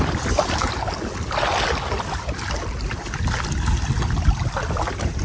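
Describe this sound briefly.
Wind rumbling on the microphone over shallow sea water splashing and sloshing as a fishing net is pulled through it by hand, with a few short splashes standing out.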